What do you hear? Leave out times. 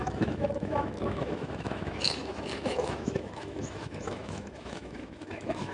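Close-miked eating.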